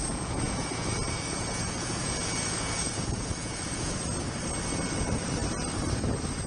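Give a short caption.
PZL W-3A Sokol helicopter's twin turboshaft engines and main rotor running on the ground.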